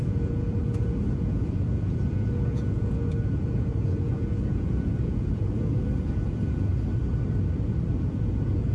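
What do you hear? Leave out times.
Steady cabin roar of a Boeing 737-800 on approach, heard from a window seat beside the wing: the CFM56-7B turbofan engines and the airflow, a deep even rumble with a steady hum running through it.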